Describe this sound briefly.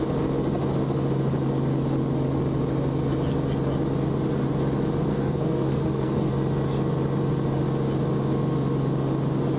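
Helicopter engine and rotor heard from inside the cabin, winding up.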